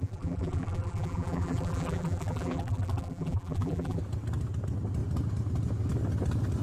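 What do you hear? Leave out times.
Motorcycle engine running on the road.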